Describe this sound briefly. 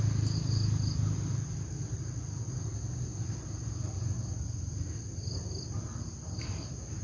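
Forest insects droning steadily at a high pitch.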